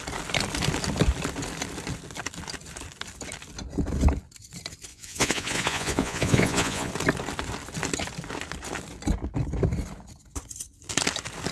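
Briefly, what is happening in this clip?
Reformed gym chalk crushed and squeezed in bare hands: chunks crunching and crackling as they grind into powder, in runs broken by a few brief pauses.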